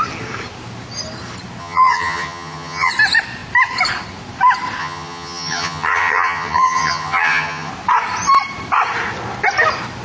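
Malinois-cross dog barking in a run of about fifteen short, loud barks, starting about one and a half seconds in.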